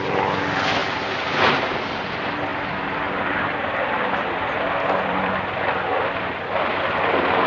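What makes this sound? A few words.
helicopter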